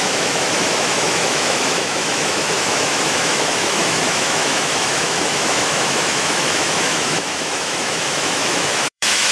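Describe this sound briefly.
Mountain torrent cascading over rocks in a small waterfall: a steady, loud rush of falling water.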